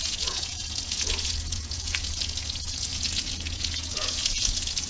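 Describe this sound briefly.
Garden hose running, its water splashing over a horse's coat and onto wet paving stones in a steady spatter with drips.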